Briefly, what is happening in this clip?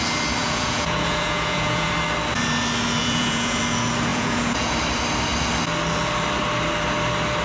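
Horizontal boring machine running steadily while drilling dowel holes into the edges of pine 1x6 boards. Its hum changes a few times as the boards are fed in and drawn back.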